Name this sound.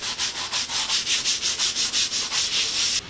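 hand scraper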